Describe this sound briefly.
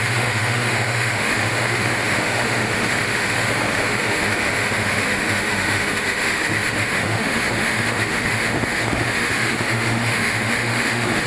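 Six brushless motors and propellers of a Y6 multirotor whining steadily in flight, heard close-up from a camera hardmounted to the frame. The pitch shifts a little now and then as the throttle changes.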